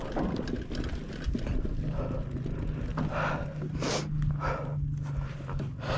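Mountain bike rattling and its tyres crunching over a rough, stony dirt trail. After that come a few heavy breaths, the loudest about six seconds in.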